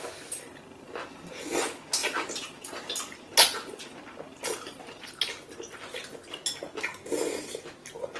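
Close-miked udon noodles being slurped from chopsticks: a run of irregular wet sucking slurps with chewing between them.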